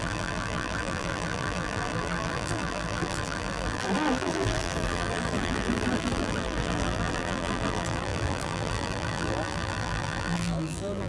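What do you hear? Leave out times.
Safari vehicle's engine idling.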